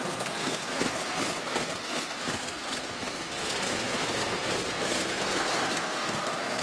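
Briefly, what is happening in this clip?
Ride-on miniature railway train running, heard from on board: a continuous rattle of wheels on the track, with rapid clicks over the rail joints and a steady rush of noise behind them.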